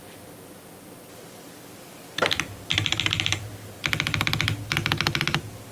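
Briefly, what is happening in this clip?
Typing on an Akko ACR Top 40, a 40% acrylic top-mount mechanical keyboard with long-pole Akko V3 Cream Yellow Pro switches on a polycarbonate plate: a clean, clacky keystroke sound.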